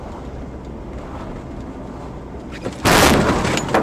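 Steady rumble of vehicle and wind noise. About three seconds in, a sudden loud crash lasts about a second, and there is another sharp bang just before the end.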